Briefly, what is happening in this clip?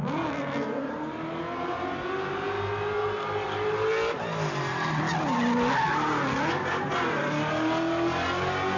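Ford Mustang drift car's engine revving up and down as it slides sideways.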